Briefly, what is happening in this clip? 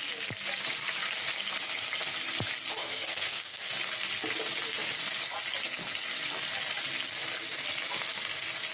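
Food frying in hot cooking oil in a pot: a steady sizzle, with a few sharp knocks of a stirring utensil against the pot.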